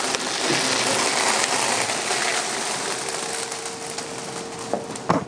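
Small filter pellets spilling out of the upper vapour filter cartridge of a tissue processor as it is pulled out and scattering onto the ledge: a continuous rush of tiny rattles that slowly fades, with a couple of sharp clicks about four and a half seconds in.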